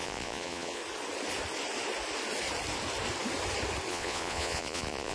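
Shallow water rushing in a strong current, a steady wash with splashing as someone wades through it.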